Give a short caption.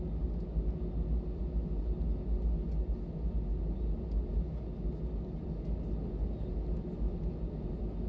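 Cabin noise of an Airbus A320 on the ground before takeoff: the jet engines at low thrust and the air conditioning make a steady low rumble with an even hum.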